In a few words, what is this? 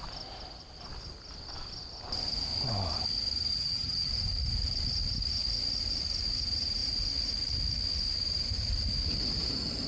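insects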